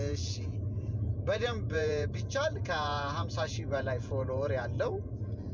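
A man's voice, some of it on long held notes, over the steady low rumble of a moving car heard from inside the cabin.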